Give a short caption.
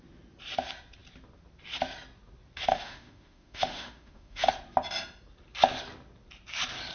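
Kitchen knife cutting vegetables on a ginkgo-wood cutting board.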